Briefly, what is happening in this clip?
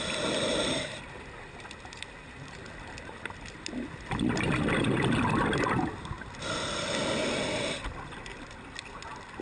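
Scuba regulator breathing heard underwater through a GoPro's waterproof housing.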